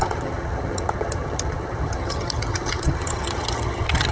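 Light scattered clicks and taps of a hardcover picture book being handled and moved, with a cluster of louder ticks near the end.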